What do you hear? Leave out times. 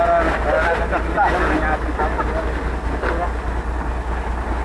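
Garbage compactor truck's diesel engine idling with a steady low throb.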